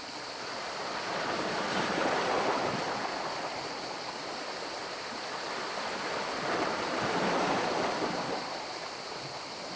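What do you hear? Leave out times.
Sea water washing in over rocks: a steady rushing wash.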